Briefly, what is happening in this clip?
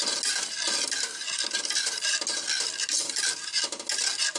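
Wire balloon whisk beating a thin liquid mixture in a pan: fast, continuous scraping and clinking of the wires against the pan.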